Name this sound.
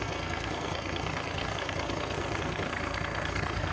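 diesel engine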